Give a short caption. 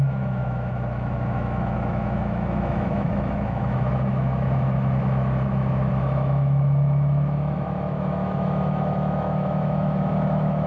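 Yamaha Tricity 300 scooter's single-cylinder engine running steadily at cruising speed from the rider's position.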